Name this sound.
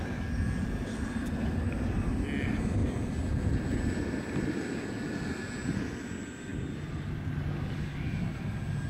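model airplane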